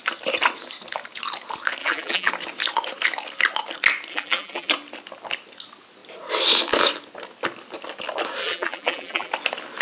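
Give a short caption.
Close-miked eating sounds of a noodle and rice-cake dish: wet chewing with many small mouth clicks.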